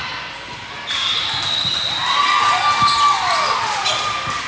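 Athletic shoes squeaking on the gym court floor in short rising and falling chirps as volleyball players move during a rally. A sharp smack comes about three seconds in, amid voices around the hall.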